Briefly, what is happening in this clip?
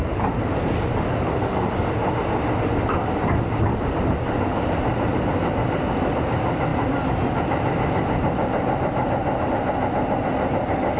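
Kintetsu 2800 series electric train running steadily, heard aboard motor car Mo 2852: a continuous rumble of wheels on rail with clickety-clack over rail joints and occasional short clicks.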